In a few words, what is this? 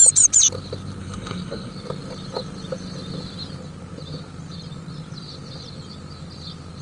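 bird chicks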